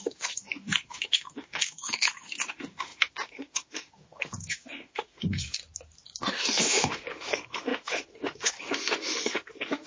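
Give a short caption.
Close-miked mukbang eating sounds: wet chewing of butter-garlic seafood boil and sweet corn, a rapid run of moist clicks and squishes.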